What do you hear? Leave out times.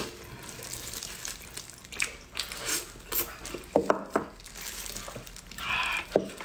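Close-up wet eating sounds of braised pig trotters: sticky lip smacks, sucking and chewing as the gelatinous skin is bitten and torn, in irregular short bursts with small clicks.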